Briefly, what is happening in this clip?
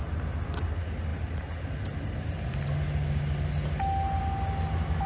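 Car driving along a road, heard from inside the cabin: a steady low engine and road drone.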